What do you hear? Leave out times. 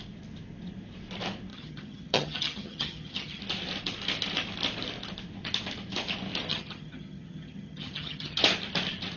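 Papers and packaging being handled at a table by gloved hands.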